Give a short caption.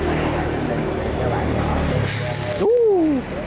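Gas burners under bánh xèo woks hiss steadily.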